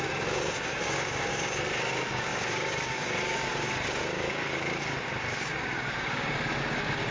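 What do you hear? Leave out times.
Small garden tractor engine running hard, its pitch rising and falling as it labours.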